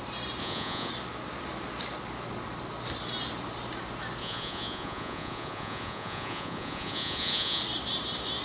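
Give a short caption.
A foraging flock of black-capped chickadees and red-breasted nuthatches calling.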